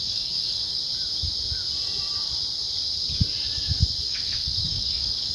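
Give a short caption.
Steady, high-pitched insect chorus throughout.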